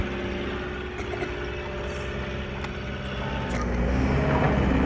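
Steady engine-like drone for a toy Manitou telehandler moving a log. It grows louder and deeper from about three and a half seconds in, with a few light clicks.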